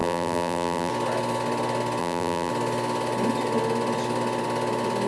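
Film projector running: a steady, rapid mechanical clatter from its film-advance mechanism over a constant motor hum.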